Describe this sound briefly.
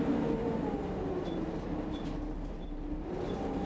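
Volvo B7TL double-decker bus running with its ZF automatic gearbox, heard inside from the upper deck: a low rumble under several whining tones that step up and down in pitch a few times as the bus pulls, changes gear and eases off.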